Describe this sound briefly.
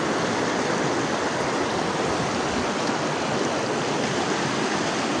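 Floodwater flowing fast, a steady rush of moving water.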